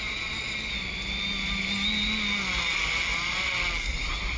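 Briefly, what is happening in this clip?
Quadcopter's four electric motors and propellers buzzing in flight.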